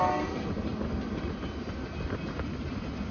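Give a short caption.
Diesel locomotive air horn sounding a multi-note chord.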